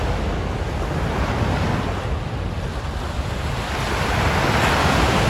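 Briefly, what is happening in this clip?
Small waves washing up onto a sandy beach, with wind buffeting the microphone.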